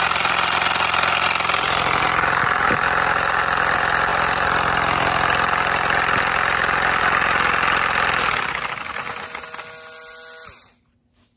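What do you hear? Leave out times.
A handheld LEGO electric motor driving a two-cylinder LEGO vacuum engine through a gear, running steadily to work olive oil into the freshly lubricated cylinders.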